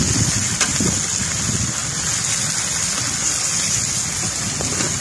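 Small wild birds and chopped onion frying in oil in a metal pan over a wood fire: a steady sizzle, with a single sharp knock of the slotted spatula against the pan about half a second in.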